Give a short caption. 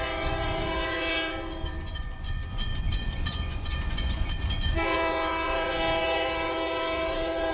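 A pair of teardrop grade-crossing bells ringing fast and steadily over a steady low rumble.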